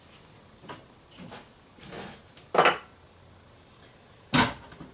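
Clunks and knocks from a Festool aluminium guide rail and its table hardware being handled and locked down: a few light knocks and rattles, then two sharp clunks, about three seconds in and near the end.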